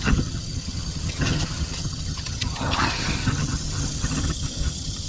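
Rumbling and rustling of a just-landed bass being handled on grass, with scattered knocks and one sharp thump a little under one and a half seconds in.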